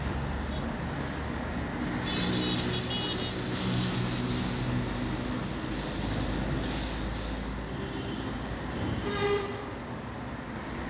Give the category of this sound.
Soundscapes > Urban